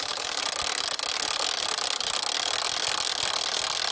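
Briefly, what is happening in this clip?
Crank mechanism of an Avenger Long John Silver wind-up light stand being wound fast and without pause, a steady mechanical rattle of its gearing as the risers extend to full height. It grows gradually louder.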